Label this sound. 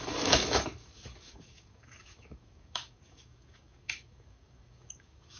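chip eating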